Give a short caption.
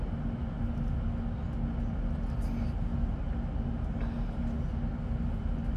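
Underfloor Cummins diesel engine of a Class 156 Super Sprinter idling while the unit stands at the platform, heard inside the passenger saloon as a steady low drone with a steady hum.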